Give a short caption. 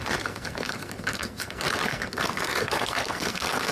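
Bubble wrap and a clear plastic bag crinkling and rustling as they are handled and pulled away.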